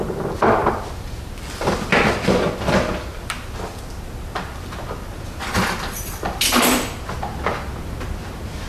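A handful of separate knocks and clunks with short rustling noises between them, with no engine running.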